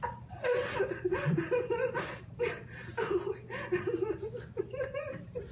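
A person laughing: a long run of short giggles that starts about a second in and dies away shortly before the end.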